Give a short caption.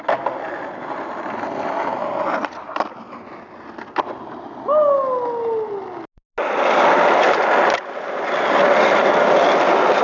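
Skateboard wheels rolling over asphalt and concrete, with sharp clicks and knocks from the board, heard across several short clips with abrupt cuts.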